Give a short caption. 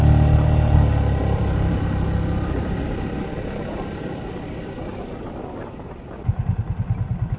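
Motorcycle engines running on the move, the nearest one rising and falling in pitch with the throttle.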